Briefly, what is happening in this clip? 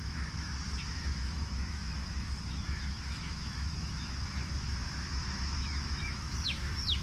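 Birds chirping over a steady, high-pitched insect drone and a steady low rumble. The rumble is the loudest part.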